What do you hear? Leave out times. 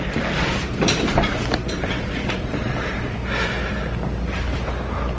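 Footsteps and the rubbing of clothes and backpack straps against a handheld camera while walking through a house.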